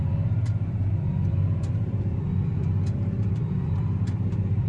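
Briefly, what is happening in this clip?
Case IH tractor engine running steadily under load in the cab while pulling a Krone square baler through straw.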